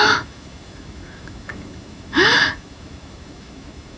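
Baby giving two short, breathy excited gasping squeals, each rising then falling in pitch: a louder one at the start and a softer one about two and a half seconds in.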